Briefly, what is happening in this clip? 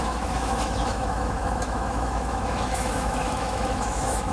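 A steady mechanical drone with several steady pitched tones, over light clinks and scrapes of a ladle stirring in a steel pot.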